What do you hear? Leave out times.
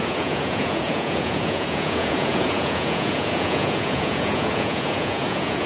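Heavy southwest monsoon rain pouring down steadily: a dense, even hiss with small swells in loudness.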